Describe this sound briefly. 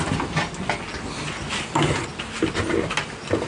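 Irregular rustling and scuffing with light knocks from rabbits moving about in a straw-lined hutch.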